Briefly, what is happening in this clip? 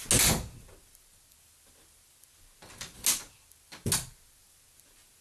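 Wooden interior door being swung and knocked about by a small child, with its knob and latch rattling.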